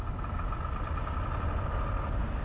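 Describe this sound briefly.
Heavy diesel truck engines running loudly.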